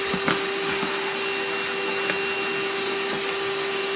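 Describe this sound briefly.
Black+Decker cordless handheld vacuum running steadily through a long extension hose, sucking dust out of a wet/dry vac's plastic bin, with a few sharp knocks.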